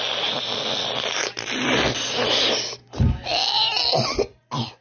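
Long, loud slurping through a drinking straw stuck in a glass bottle, noisy and continuous for about three seconds, then a few short, louder sounds near the end.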